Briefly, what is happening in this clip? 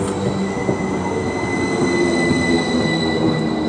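Electric multiple unit passing close along the platform.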